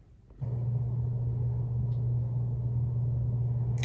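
Bathroom exhaust fan running with a steady low hum. It cuts in suddenly about half a second in, after near silence.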